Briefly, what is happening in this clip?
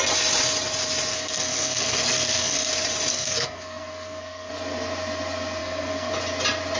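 Stick welding with 3/32-inch 6013 rods on 1/8-inch steel plate, on a Forney 100ST welder at 75 amps.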